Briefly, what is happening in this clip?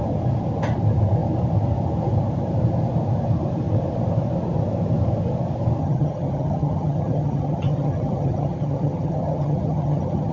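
Steady, deep cabin noise of a jet airliner climbing after takeoff: engines and rushing air heard from inside the cabin, with a few faint clicks.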